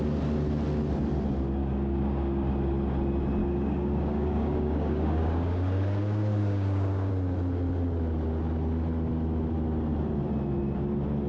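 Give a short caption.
Airboat engine and its caged air propeller running at speed, a steady loud drone.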